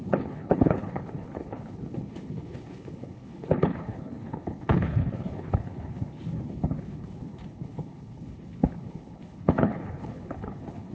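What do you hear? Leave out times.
Aerial fireworks shells bursting in the sky.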